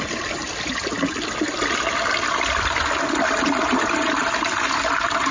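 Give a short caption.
Toilet flushing, the bowl water rushing and swirling down the drain.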